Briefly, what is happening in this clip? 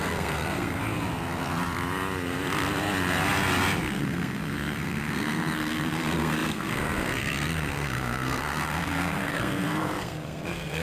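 Several motocross dirt bikes racing on a dirt track, their engines revving up and down in pitch over and over as the riders accelerate and back off through the course.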